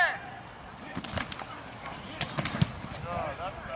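A short loud shout opens, then sharp clacks and knocks of football pads and helmets meeting as players run a drill, in two bunches in the middle, with more shouting near the end.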